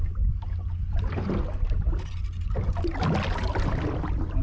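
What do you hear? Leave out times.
Sea water sloshing and lapping against the hull of a small outrigger boat, in irregular swells, over a steady low rumble.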